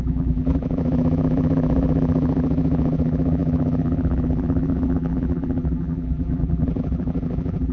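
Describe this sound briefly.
Triumph Scrambler 1200 XC's 1200 cc parallel-twin engine running under way.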